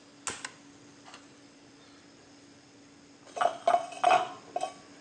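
Metal clicks and clinks from a folding stainless-steel camping gas stove being handled: two sharp clicks about half a second in, then a burst of ringing clinks about three and a half seconds in, with a faint steady hum underneath.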